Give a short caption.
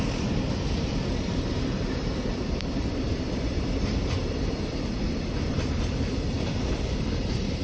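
Container wagons of a freight train rolling past: a steady rumble of steel wheels on rail, with a couple of sharp ticks.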